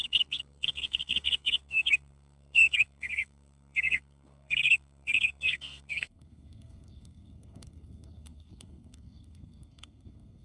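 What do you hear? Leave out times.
A songbird singing close by.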